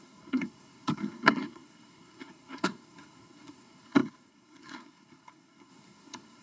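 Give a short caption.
Blue jays landing on and pecking at a wooden platform bird feeder right by the microphone: some twenty irregular knocks, bumps and brief wing flutters, with quiet gaps between them.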